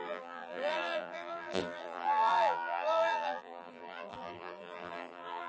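Several people talking and laughing over one another, with a single sharp knock about one and a half seconds in.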